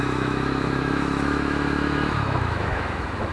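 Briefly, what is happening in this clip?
Lexmoto ZSX-F 125's single-cylinder four-stroke engine.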